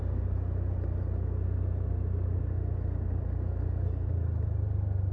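Small motorcycle engine running steadily at low riding speed. Its note shifts slightly about four seconds in.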